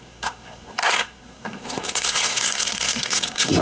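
Small clear plastic parts bag crinkling as it is picked up and handled: a couple of brief rustles, then a steady crackly crinkle for about two seconds.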